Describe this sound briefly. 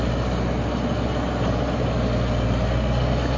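Caterpillar 312C hydraulic excavator at work: its diesel engine runs steadily under load as the boom and bucket move. There are a few light knocks.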